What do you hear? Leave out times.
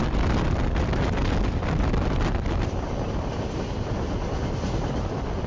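Rushing wind and deep rumble of a moving passenger express train, heard from an open coach doorway, with wind buffeting the microphone.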